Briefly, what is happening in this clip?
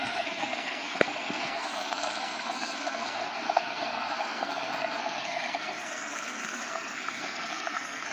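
Water gushing out of an outlet into a concrete channel and rushing along it, a steady, even rush.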